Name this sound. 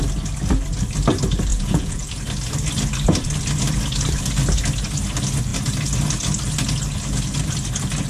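kitchen faucet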